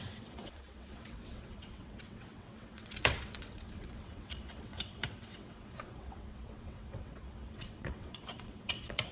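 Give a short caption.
Scattered light clicks and taps of a screwdriver and small metal parts as screws are driven into a chainsaw's carburetor.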